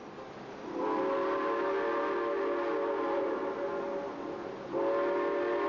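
Steam locomotive's chime whistle blowing two long blasts, a chord of several steady notes, the second starting right after the first breaks off.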